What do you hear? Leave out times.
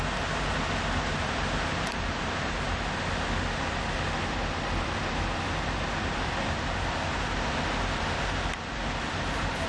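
Steady heavy-vehicle engine and road noise running without a break.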